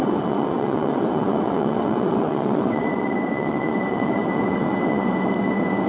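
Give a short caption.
E5 series shinkansen moving slowly along the station platform: a steady rumble of the train.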